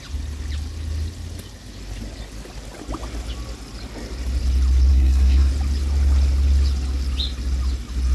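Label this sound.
water splashing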